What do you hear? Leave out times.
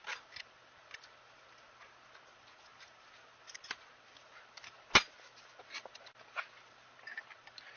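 Light, scattered metal clicks and knocks from handling the parts of a 6-volt Delco Remy generator as it is put back together.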